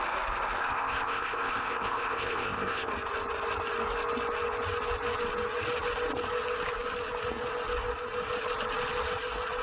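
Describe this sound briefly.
Kaabo Mantis 8 dual-motor electric scooter running flat out in turbo, dual-motor mode.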